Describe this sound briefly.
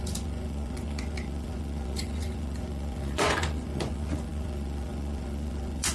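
Knife blade tapping eggshells to crack eggs open.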